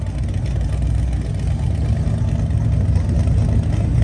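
Lifted mud truck's engine idling with a deep, steady rumble.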